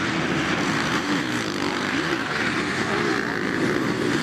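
Several racing motorcycle engines revving hard at the same time, their pitches rising and falling as the riders work the throttles.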